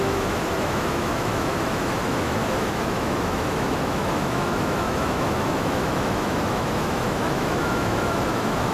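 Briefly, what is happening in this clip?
Steady, fairly loud rushing noise like static, even across the pitch range, with only a faint short tone here and there and no clear beat or voice.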